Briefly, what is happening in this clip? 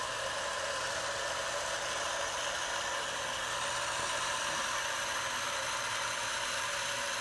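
AquaPro 1/2 HP convertible jet pump running steadily, building water pressure in its tank.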